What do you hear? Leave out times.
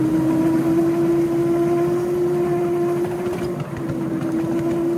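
Ride-on miniature railway locomotive running along the track.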